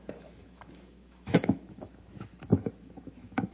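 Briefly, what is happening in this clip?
Scattered knocks, clicks and light rustling of objects being handled and set down close to a microphone.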